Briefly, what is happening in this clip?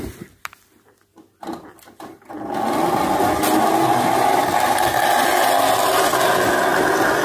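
Gauge 1 model diesel locomotive running along the track with its coaches: a steady electric-motor and gear whir with wheels rolling on the rails.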